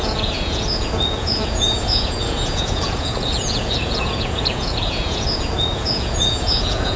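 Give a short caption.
Spring birdsong: several small birds chirping and trilling in short, high, repeated calls throughout, over a low steady background rumble.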